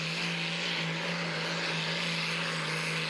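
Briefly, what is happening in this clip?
Classic modified pulling tractor's engine running wide open under load as it drags a weight-transfer sled, at a steady pitch.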